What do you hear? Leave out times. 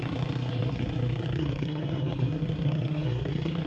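Motorcycle engine running while riding.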